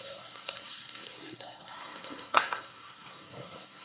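Battered okra frying on a flat griddle with a faint sizzle, while a metal spatula scrapes along the pan lifting the pieces off. One sharp scrape or clack comes about two and a half seconds in, and the sound fades out near the end.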